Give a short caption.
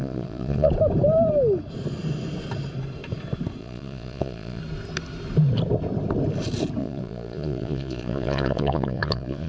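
Muffled underwater sound of scuba diving: regulator breathing and rushing exhaust bubbles.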